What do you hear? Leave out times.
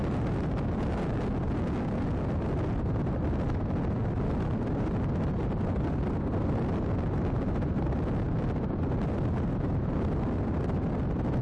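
Steady rushing wind on the microphone and road noise from a car driving along, even throughout.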